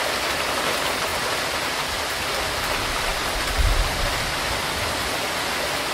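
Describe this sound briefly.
Steady rain falling during a hurricane, an even hiss, with a few brief low thumps.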